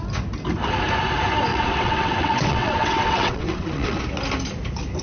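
Electric coffee grinder running with a steady whine for about two and a half seconds, a sharp click near the middle, over background café voices.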